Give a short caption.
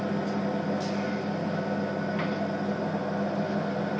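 Electric pottery wheel motor running with a steady hum while clay turns on it, with a few faint clicks.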